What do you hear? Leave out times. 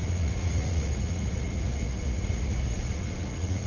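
Passenger lift running in its shaft, heard through closed landing doors.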